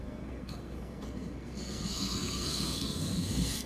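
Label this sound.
knife sharpening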